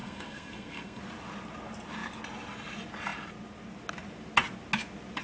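Spatula scraping and stirring scrambled egg yolks in a stainless steel frying pan, soft and intermittent, with a few sharp clinks of the spatula against the pan near the end.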